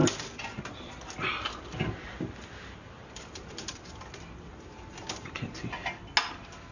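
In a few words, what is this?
cylinder head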